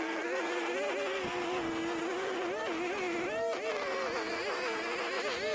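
Gas string trimmer's small engine running while cutting down grass, its pitch wavering up and down as the throttle varies.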